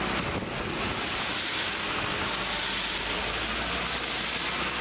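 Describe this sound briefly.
Diesel engine of a light dump truck running as its hydraulic hoist raises the bed to tip out a load of stone, over a steady, dense rushing noise.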